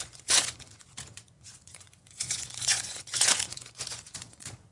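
A foil-wrapped Topps Chrome trading-card pack torn open by hand: a run of short rips and crinkles of the wrapper, the loudest about half a second in and again around three seconds in.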